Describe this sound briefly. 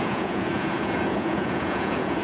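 Freight train of loaded tank cars rolling past close by: the steady, loud rumble of steel wheels on the rails, with faint steady ringing tones running through it.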